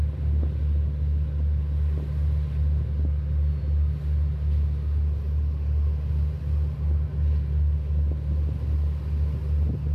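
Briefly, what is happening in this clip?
Steady low drone of a boat engine heard from aboard the boat, throbbing regularly, with some wind on the microphone.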